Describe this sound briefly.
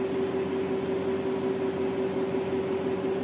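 Electric reach truck's hydraulic pump motor whining steadily as the mast lifts a loaded pallet toward the top rack.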